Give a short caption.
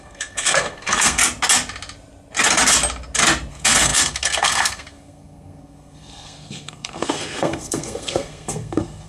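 Lever-lock impression tool being turned and rocked in the keyhole of a CR Serrature lever lock.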